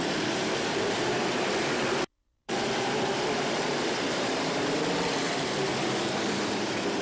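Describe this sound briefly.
Several dirt-track modified race cars' engines running together as a pack, a dense steady drone whose pitch wavers as the cars go round.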